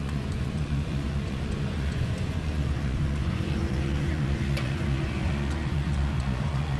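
A steady low engine hum runs throughout, with one sharp click nearly five seconds in.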